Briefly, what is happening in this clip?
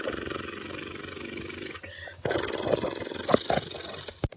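Loud scraping, rustling handling noise from fingers rubbing over a phone's microphone while the lens is covered.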